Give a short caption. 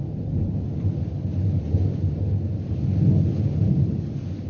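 Thunder rolling.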